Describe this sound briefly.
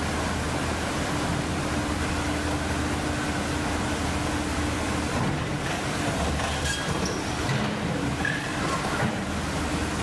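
Komatsu PC130F excavator's diesel engine running steadily as it works its hydraulic boom and bucket, over the steady rush of water pouring across a weir.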